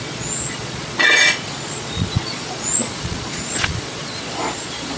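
A short, loud hiss of compressed air escaping from the valve of a pump-pressurized plastic bottle rocket, about a second in. Faint bird chirps repeat in the background.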